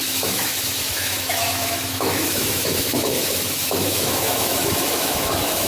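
Food frying and sizzling in a pan, with a metal spatula stirring and knocking against the pan several times.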